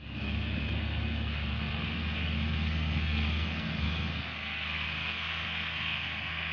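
Massey Ferguson 6480 tractor engine running steadily at a distance, a low even hum with a hiss over it; the engine note eases off slightly about four seconds in.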